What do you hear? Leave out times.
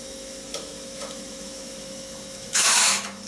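Countertop electric mini oven being set: faint clicks as its timer knob is turned.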